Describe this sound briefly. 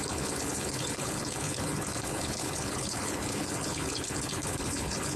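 Consul top-load washing machine filling: a steady stream of water runs and splashes into the tub onto the clothes, with fine spattering ticks throughout.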